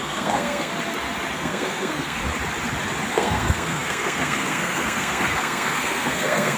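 Shallow water running steadily over rocks in a stream bed, with a brief low thump about three seconds in.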